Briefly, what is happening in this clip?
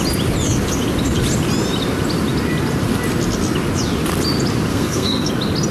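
A flock of small birds feeding, giving many short, rapid chirps and twitters over a steady low rumble of background noise.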